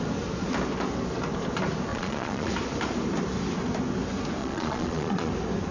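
Cloth rustling and scattered soft clicks as a shirt is worked onto a mannequin's shoulders under a sheet, over a steady low hum.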